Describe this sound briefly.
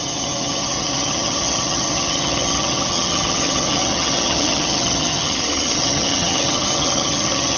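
Ardmel ultrasonic welding sewing machine running as it fuses a fabric seam without thread.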